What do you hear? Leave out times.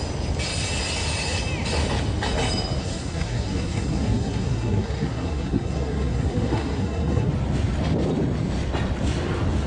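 Freight train of autorack cars rolling past at close range: a steady rumble of steel wheels on the rails.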